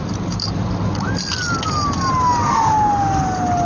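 Ambulance siren sounding one long falling wail that starts about a second in and cuts off abruptly near the end. Underneath it is the steady low road and engine noise inside the ambulance's cab at high speed.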